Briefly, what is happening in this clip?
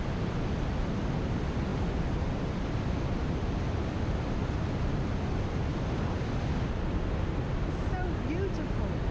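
Rushing whitewater of a mountain waterfall and cascading creek, heard up close as a loud, steady, unbroken rush; the creek is running high with melting snow.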